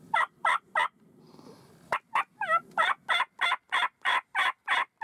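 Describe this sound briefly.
Turkey yelping: a run of four yelps.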